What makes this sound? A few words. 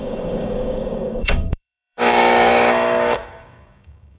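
electric buzz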